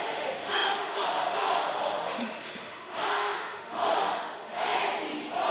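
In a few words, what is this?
cheerleaders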